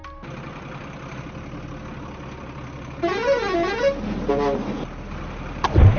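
Steady truck engine sound, with a horn blast that warbles up and down about two and a half seconds in and a short second toot. Near the end a heavy thump and splash as the toy dump truck drops into a muddy puddle.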